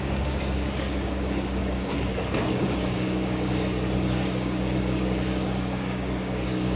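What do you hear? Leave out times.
A vehicle's engine running steadily at cruising speed, with tyre and road noise, heard from inside the cab while driving.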